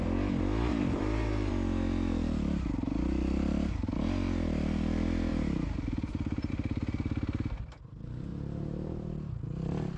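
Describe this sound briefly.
Dirt bike engine heard from the rider's helmet camera, revving up and down as the bike is ridden along a rough trail.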